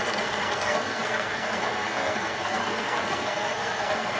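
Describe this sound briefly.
Milling machine spindle running with a drill cutting into a steel bar held in a vise: a steady, even machining noise with a faint hum of the machine underneath.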